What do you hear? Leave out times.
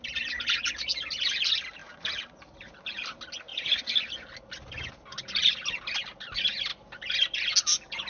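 A flock of budgerigars chattering.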